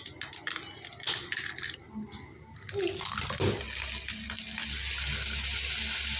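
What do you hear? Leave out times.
Cooking preparation sounds.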